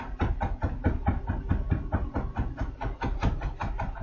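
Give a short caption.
A kitchen knife chopping imitation crab sticks on a cutting board.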